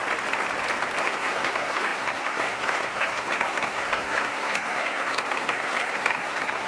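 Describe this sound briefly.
A large audience applauding steadily, dense clapping with no break.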